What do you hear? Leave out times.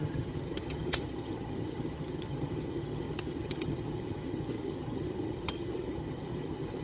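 Light, irregular metal clicks and clinks as small nuts are turned by hand onto the diode-pack studs inside a Delco alternator housing, over a steady low hum.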